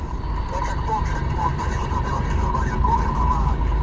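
Road vehicle driving along a paved road, heard from inside: a steady low rumble of engine and tyres.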